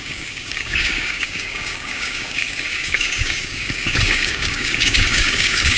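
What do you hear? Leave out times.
Mountain bike rolling over a trail covered in dry fallen leaves.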